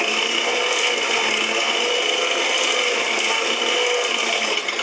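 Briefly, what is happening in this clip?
Electric mixer grinder running at speed, blending a chocolate milkshake in its jar: a steady motor whine whose pitch wavers slightly.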